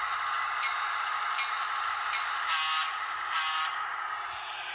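Sound decoder of a Broadway Limited HO-scale EMD F3 diesel model (Paragon4 sound) playing through its small onboard speaker: a steady diesel engine rumble with a click about every three-quarters of a second, and two short horn blasts about three seconds in. It fades slightly near the end as the locomotive moves away.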